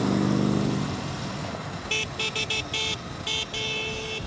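A vehicle horn honks in a quick run of short toots, ending in a longer blast, in street traffic. A passing engine is heard at the start, fading within the first second or so.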